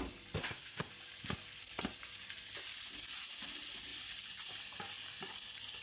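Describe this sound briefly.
Ground pork sizzling in hot oil in a nonstick frying pan, with a wooden spatula knocking and scraping as it is stir-fried.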